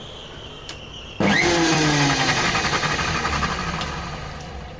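Sujata mixer grinder with a steel jar pulsed briefly, blending egg and oil into mayonnaise. The motor starts suddenly about one and a half seconds in, then winds down with falling pitch over the next couple of seconds once it is switched off.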